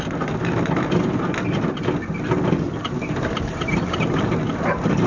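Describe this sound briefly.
Wheeled dog cart rolling over a gravel trail behind a running sled-dog team: a steady rumbling crunch of wheels and paws on gravel, with many small clicks and rattles.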